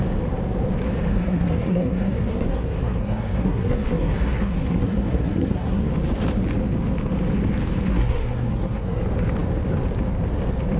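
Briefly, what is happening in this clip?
Wind rushing over an onboard camera's microphone, together with the tyre and drivetrain noise of a mountain bike ridden at race speed: a loud, steady rumble.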